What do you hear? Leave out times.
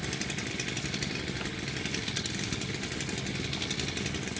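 Paramotor engine idling steadily.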